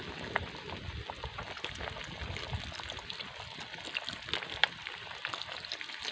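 A wok of coconut-milk stew simmering over a wood fire while soy sauce is poured into it in a thin stream, with scattered faint crackles.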